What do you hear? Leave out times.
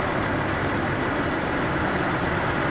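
Steady highway traffic noise from a long line of cars and pickup trucks driving past below, swelling and easing slowly as vehicles pass.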